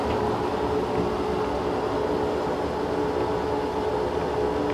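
Ceiling exhaust fan running steadily: an even rush of air with a steady hum.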